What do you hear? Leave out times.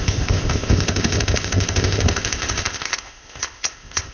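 Paintball markers firing.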